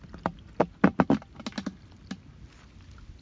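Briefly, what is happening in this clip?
Plastic bucket trap and its lid being handled: a scattering of sharp knocks and clicks, clustered in a few bursts.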